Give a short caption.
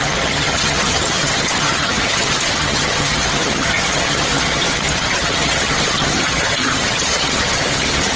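Steady rain falling on a wet concrete driveway and surrounding yard: an even hiss dotted with the small ticks of individual drops.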